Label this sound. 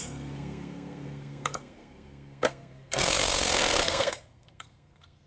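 impact wrench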